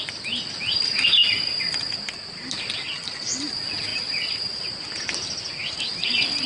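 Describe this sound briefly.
Forest ambience: a steady high-pitched insect drone, breaking off now and then, with many short bird chirps.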